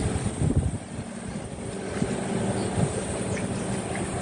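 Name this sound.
mechanical hum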